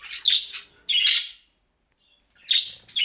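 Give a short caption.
Budgerigar chirping and warbling in quick runs of short, high chirps with brief pauses between runs.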